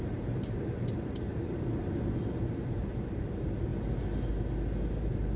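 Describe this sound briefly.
Steady road and engine noise inside a moving car's cabin, a low rumble.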